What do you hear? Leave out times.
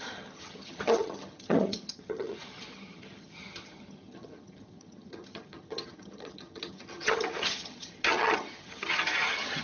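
Papers and a pen being handled on a table.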